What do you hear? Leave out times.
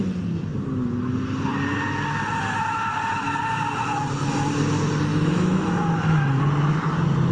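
Ford Focus RS Mk1's turbocharged 2.0-litre four-cylinder engine driven hard, its pitch climbing and dropping repeatedly through gear changes and braking.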